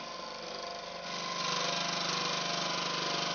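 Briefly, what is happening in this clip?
Proxxon DSH scroll saw running, its reciprocating blade cutting 2 mm aluminium sheet with a steady high-pitched rasp over the motor hum.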